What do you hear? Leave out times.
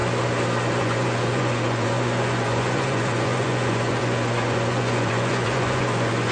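Steady low electrical or motor hum over an even hiss, unchanging throughout.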